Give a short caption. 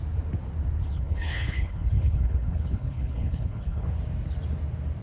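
Steady low outdoor rumble.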